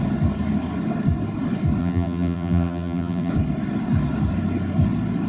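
An off-road 4x4's engine running steadily, with a constant drone and low, regularly repeating pulses.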